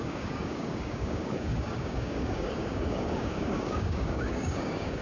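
Ocean surf washing on a beach, with wind buffeting the microphone in low, uneven gusts.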